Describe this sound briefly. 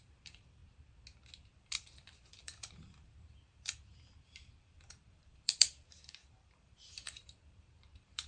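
Small metal parts of a mortise lever lock being handled: irregular light clicks and taps from the key and the lock's levers, with a few sharper clicks scattered through.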